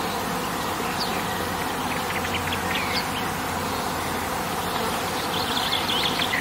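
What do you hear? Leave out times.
Outdoor garden ambience.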